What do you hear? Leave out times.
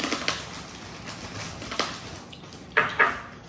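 Scattered light clicks and clinks of chopsticks against bowls and plates while people eat at a table.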